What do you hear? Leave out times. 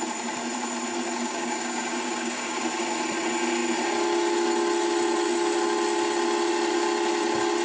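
Hans Schreiner metal-cutting band saw running, its blade cutting through clamped metal stock as the saw arm lowers.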